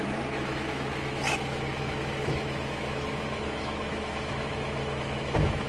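Steady low hum of an idling engine, with a short click about a second in and a low thump near the end.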